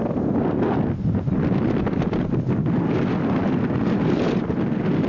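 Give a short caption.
Wind buffeting the camcorder microphone, a low rushing noise that comes in gusts.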